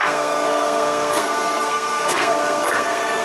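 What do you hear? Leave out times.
Hydraulic forging press running with a steady hum from its pump, broken by several sharp metallic clanks as the ram upsets hot steel in a die and the piece is shifted with tongs.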